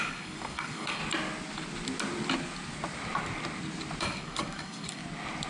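Irregular light metallic clicks and taps as the kickstart gear and small steel parts are handled and seated by hand in the open clutch side of a motorcycle engine. The sharpest click comes just after the start, another about three and a half seconds in.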